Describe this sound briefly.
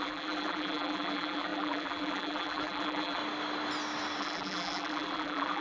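Steady factory machinery noise from a glass-bottle conveyor and loading line.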